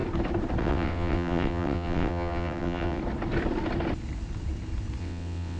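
Small electric mobility vehicle driving along a wet path: a steady motor whine over the rattle of its wheels on paving bricks. About four seconds in this cuts to a quieter, smoother rolling.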